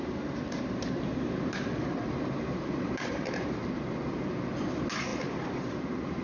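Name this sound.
spatula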